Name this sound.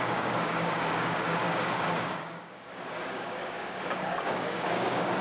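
dough mixer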